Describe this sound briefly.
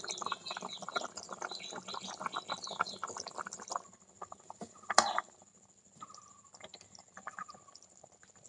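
Fish curry bubbling and crackling in a karahi on a clay stove, with a couple of sharp knocks against the pan.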